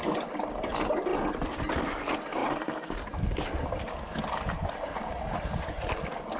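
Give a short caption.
Yeti SB6 full-suspension mountain bike descending bare granite slab: tyres rolling and scrubbing over rock under a steady rushing noise, with frequent knocks and rattles from the bike over bumps.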